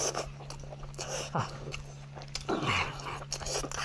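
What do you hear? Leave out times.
Close-up eating sounds of spicy braised goat leg bone: biting and chewing the meat with wet smacking, and sucking and slurping the marrow from the bone end.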